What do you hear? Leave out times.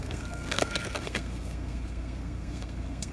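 Clear plastic packaging crinkling and clicking as makeup items are handled.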